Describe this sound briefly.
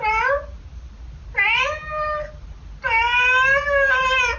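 Ragdoll cat making a string of short chirping meows, about eight calls with two longer drawn-out ones among them. These are the calls a cat makes at birds it is watching.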